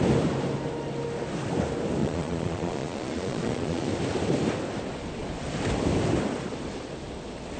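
Ocean surf: waves washing in and drawing back, swelling and ebbing a few times, then cutting off suddenly near the end.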